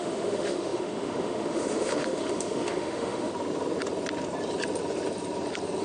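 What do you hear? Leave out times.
Steady rumble and hum inside a passenger train carriage, with an indistinct murmur of voices and a few faint clicks.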